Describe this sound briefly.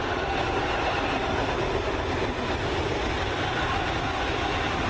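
An ICE 3 high-speed electric train runs past on the rails, with faint high tones drifting in pitch over the rolling noise.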